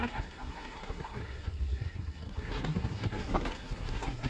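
A mountain bike descending a dirt trail: a steady rumble of tyres over dirt and roots, with many small clicks and rattles from the bike over bumps.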